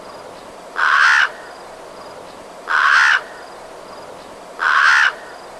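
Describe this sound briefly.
Crow cawing.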